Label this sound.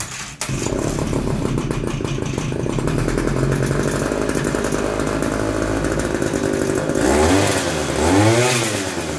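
scooter engine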